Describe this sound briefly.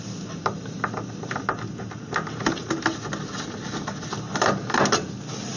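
Screws being taken out of the circuit board of a Meratronik V560 multimeter with a screwdriver: scattered sharp clicks, taps and light scraping of metal on metal and plastic, a few of them louder.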